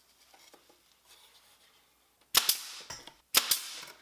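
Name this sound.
woodworking impacts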